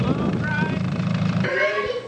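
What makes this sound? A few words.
ATV engine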